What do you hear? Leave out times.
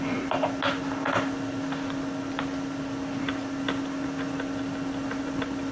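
Small screwdriver working screws out of the plastic bottom case of an HP Compaq Presario CQ61 laptop, heard as faint clicks and taps.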